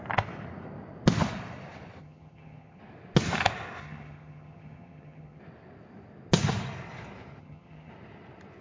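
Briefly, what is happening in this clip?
Aerial firework shells bursting overhead.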